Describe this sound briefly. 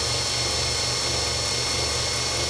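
Husqvarna Viking Type 21 sewing machine running flat out on its closed-case 1.5 amp motor.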